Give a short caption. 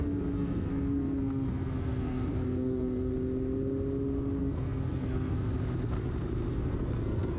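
Vehicle engine under way on a track lap.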